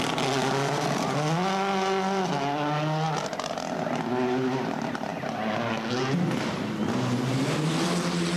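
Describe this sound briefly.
Rally cars' engines revving hard as they drive past, the pitch climbing and dropping again several times.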